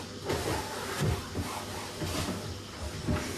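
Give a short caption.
Washing up at a kitchen sink: scattered light knocks and clatter of things being handled.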